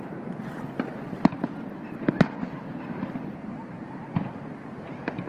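A fireworks display: about half a dozen sharp bangs and pops from bursting shells, spread unevenly, the loudest pair about two and a half seconds in, over a steady background noise.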